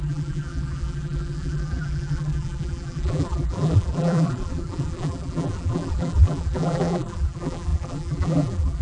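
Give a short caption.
Harley-Davidson V-Rod's liquid-cooled V-twin idling.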